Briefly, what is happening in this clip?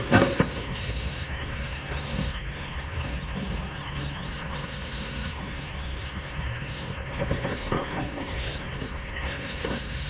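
Beef skewers and steaks sizzling steadily on a gas grill's grates.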